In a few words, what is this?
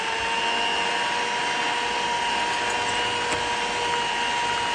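electric mixer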